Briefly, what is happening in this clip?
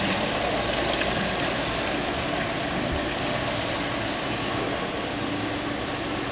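Hot spring water running and trickling into rock-lined bath pools, a steady wash of water.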